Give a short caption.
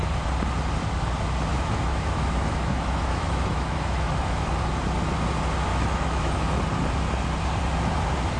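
Triumph motorcycle engine running at a steady cruise, with heavy wind noise on the rider's microphone.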